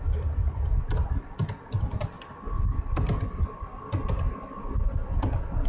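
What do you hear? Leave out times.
Typing on a computer keyboard: irregular keystroke clicks with short pauses between bursts.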